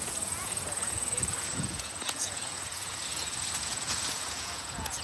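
Outdoor background: faint distant voices over a steady hiss of wind and air, with a few soft clicks and a thin, steady high-pitched tone throughout.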